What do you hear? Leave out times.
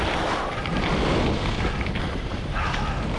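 Wind rushing over the microphone of a skier in motion.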